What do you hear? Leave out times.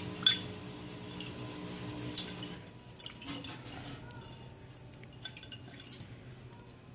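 Crushed ice clinking and water splashing in a dog's water bowl as a Shih Pom puppy bats at the ice with her paw and laps, in scattered sharp clicks and splashes.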